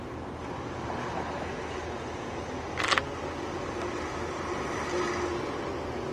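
Narrow-gauge diesel railcar running slowly at low speed, a steady low engine rumble. About halfway through comes one short, sharp burst of noise.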